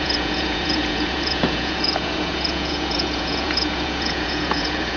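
Insects chirping in the swamp: short high chirps repeating irregularly a few times a second over a steady low hum.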